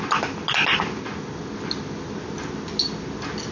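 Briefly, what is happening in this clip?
Light clicks and taps of a plastic spice shaker and a metal utensil as onion powder is shaken out and measured.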